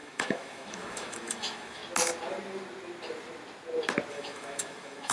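Sharp clicks from a computer keyboard and mouse: four loud ones spaced one to two seconds apart, with fainter taps between them.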